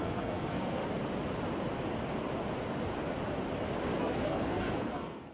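Floodwater released through the open crest gates of the Krishnaraja Sagar (KRS) dam, rushing steadily down the rocky spillway. The release of surplus water from a nearly full reservoir fades out near the end.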